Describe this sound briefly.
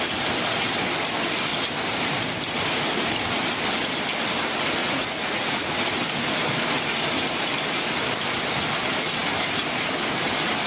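Very heavy rain falling on a corrugated metal roof, with water streaming off the roof edge: a steady, even hiss.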